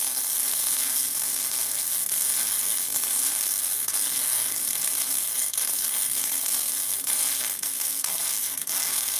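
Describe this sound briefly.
Wire-feed (MIG) welder running one long continuous bead on steel.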